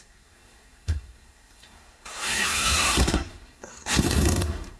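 Channellock 19.2 V cordless drill/driver motor whirring in two short bursts about a second each, pitch rising as it spins up and dropping as it stops, driving a screw into a block of wood. A single knock comes about a second in.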